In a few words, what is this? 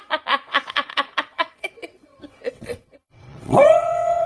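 dog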